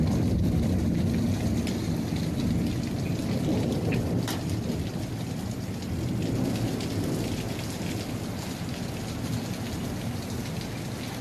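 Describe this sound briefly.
Hailstorm: hail and rain pattering steadily on the ground and surrounding surfaces.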